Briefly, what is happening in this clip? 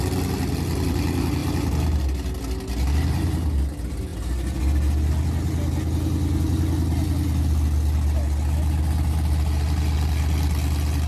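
Chrysler 440 big-block V8 of a Dodge D150 drag truck running loudly at a steady idle.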